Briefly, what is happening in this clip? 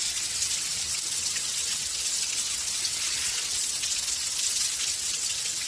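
Rain storm, rain falling steadily: an even hiss dotted with the fine ticks of individual drops.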